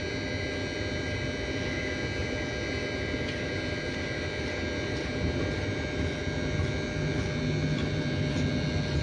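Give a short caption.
VR night express train, a locomotive hauling blue sleeper cars, running into the station along the platform: a steady electric whine over a rumble of wheels, with a few sharp clicks from the rails.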